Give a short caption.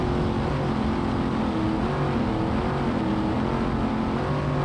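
Supercharged, fuel-injected 427 Chevy big-block V8 of a V-drive circle race boat running hard near full throttle, over a rush of wind and spray.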